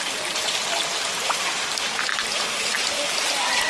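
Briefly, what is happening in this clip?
Steady hiss of water.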